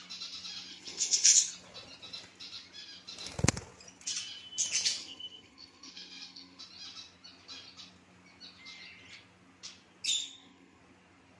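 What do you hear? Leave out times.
Pet budgerigars chattering and chirping in quick, uneven bursts, with wings fluttering now and then.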